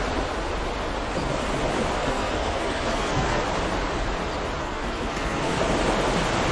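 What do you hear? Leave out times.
Ocean surf washing onto a beach.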